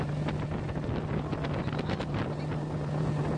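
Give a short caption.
Motorboat engine running at a steady speed, a constant low drone, with wind buffeting the microphone and the rush of water from the boat's wake.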